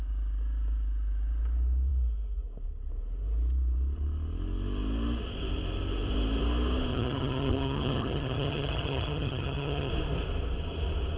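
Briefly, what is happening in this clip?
A 2023 KTM 500 EXC-F's single-cylinder four-stroke engine pulls away and accelerates up through the gears, its note rising again and again.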